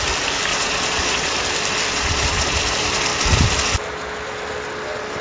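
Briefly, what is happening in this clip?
Fish stew sizzling and bubbling in a pot on an induction stove, with a faint steady hum and a few soft knocks.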